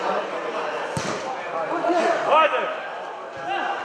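Voices calling and shouting in a large, echoing hall, with one sharp thud of a football being kicked about a second in.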